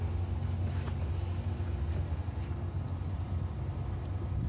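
Steady low hum of a running engine or motor, with a few faint clicks.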